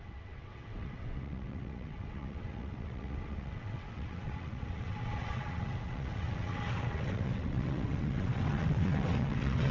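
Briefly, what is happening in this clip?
Southwest Boeing 737-800's CFM56-7B turbofan engines spooling up for the takeoff roll.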